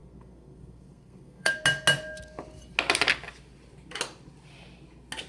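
Kitchen utensils clinking: two sharp metallic strikes about one and a half seconds in that ring briefly, as from a small metal measuring cup knocked against a spoon or bowl. A short rattling burst follows, then several lighter knocks as the cup and spice jars are handled on a wooden table.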